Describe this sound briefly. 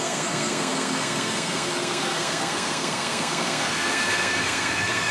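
F-4 Phantom's J79 turbojet spooling up during start.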